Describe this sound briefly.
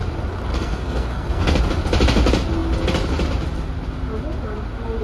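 Interior of an Alexander Dennis Enviro400 double-decker bus on the move.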